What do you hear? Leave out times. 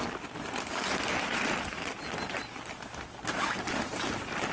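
Eight-week-old puppies tussling in and around a nylon play tunnel.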